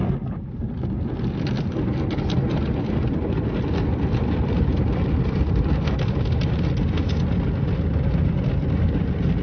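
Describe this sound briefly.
Christ Evolution tunnel car-wash brushes scrubbing over the car with water spraying, heard from inside the car: a steady, loud wash noise with a dense patter of spray on the glass.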